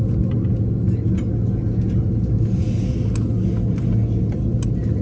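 Steady low hum inside an Airbus A330 airliner's cabin on the ground after landing, with a couple of faint clicks.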